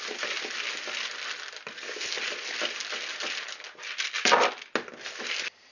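Wooden spoon stirring moistened dry cat kibble in a mixing bowl: a continuous crunching, rustling scrape of pellets against each other and the bowl, briefly louder a little after four seconds in, then stopping just before the end.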